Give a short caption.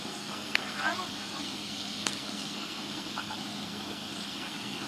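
Steady low hum and hiss of the open ground.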